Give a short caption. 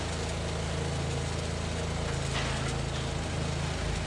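Arc welding on a steel I-beam overhead, a steady crackling hiss, over the steady drone of an engine running.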